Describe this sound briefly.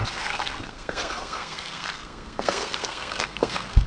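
Wooden spatula stirring crisp fried pappadam pieces in a non-stick pan, the dry pieces crackling and rustling with scattered sharp clicks and scrapes.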